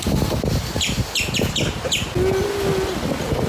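A few short, high bird chirps about a second or two in, over a low, uneven rumble of wind on the microphone.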